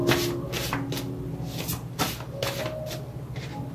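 A deck of oracle cards being shuffled by hand: a series of short, irregular rustling strokes.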